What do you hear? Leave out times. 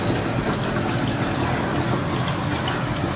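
Tap water running into a stainless-steel sink and splashing over hands as they flush and rinse a cleaned hog casing.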